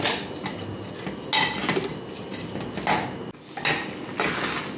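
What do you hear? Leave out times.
Metal spoon clinking and scraping against a metal pot in scattered irregular knocks, as cooked chana dal is mixed with jaggery and sugar.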